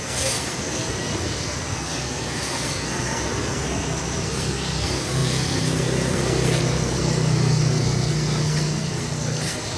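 Outdoor ambience: a low engine hum from a passing vehicle swells to its loudest about seven and a half seconds in, then fades, over a steady hiss of insects. There are a couple of faint knocks.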